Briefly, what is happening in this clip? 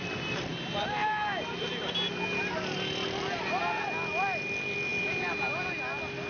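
Motorcycle and vehicle engines running alongside a horse-cart race, with men shouting throughout.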